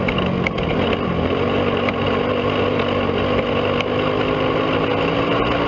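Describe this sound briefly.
Go-kart engine running hard, close up from on board.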